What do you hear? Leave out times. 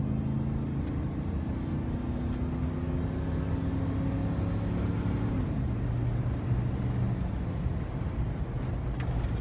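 A 5.3L V8 pickup exhaust through a Cherry Bomb Glasspack, heard inside the cab under acceleration: the engine note climbs.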